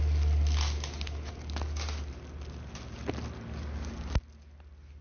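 Clear plastic wrapping crinkling and rustling as it is handled and pulled, over a loud low rumble. A sharp thump comes about four and a half seconds in, after which the rumble drops much quieter.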